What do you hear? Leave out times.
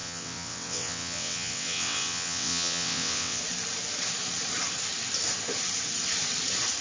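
Green jackfruit and shrimp curry sizzling in a wok on a gas flame while a spatula stirs and scrapes through it, the dish nearly cooked.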